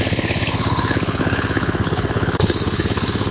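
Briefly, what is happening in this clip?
Small engine-driven water pump running steadily at an even beat while draining a pond, with water gushing from its outlet pipe.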